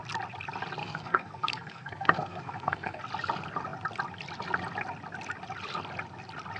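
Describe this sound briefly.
Kayak paddle working the water: splashing and trickling as the blades dip and drip, with many small splashes.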